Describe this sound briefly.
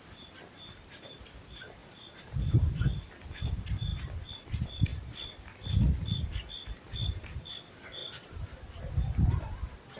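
Night insects chirping: a steady high trill with a regular run of short, evenly spaced chirps.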